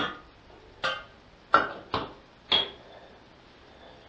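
A stainless steel pot and its glass lid being set down and handled on a granite countertop: about six sharp clanks and knocks over three seconds, the last with a brief metallic ring.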